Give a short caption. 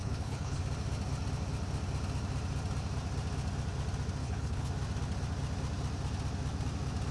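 Diesel-electric freight locomotive's engine running steadily close by, a deep low drone.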